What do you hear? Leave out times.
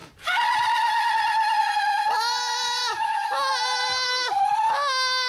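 A person screaming in long, high, wavering cries broken by short pauses.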